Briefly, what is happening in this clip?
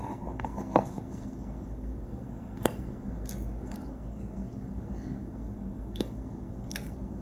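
A person chewing and crunching chunks of cornstarch, with sharp crunches scattered through.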